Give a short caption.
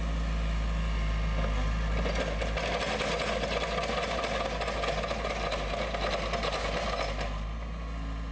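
Mini excavator's diesel engine running steadily while it digs.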